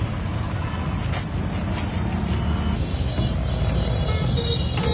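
Busy street traffic with a steady low engine rumble. A vehicle horn sounds near the end.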